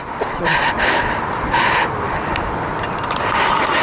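Short breathy sounds from a person, a few quick exhalations, over a steady outdoor hiss, with a few faint clicks near the end.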